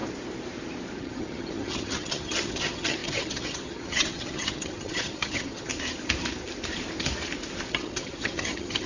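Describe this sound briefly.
Water spraying steadily from a hose onto a red sea bream on a plastic cutting board, with quick irregular scraping and rubbing strokes as its scales are taken off.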